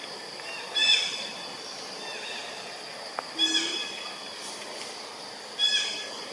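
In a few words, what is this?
animal call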